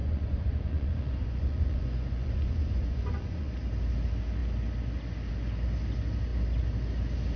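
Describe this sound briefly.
Steady low rumble of background traffic noise.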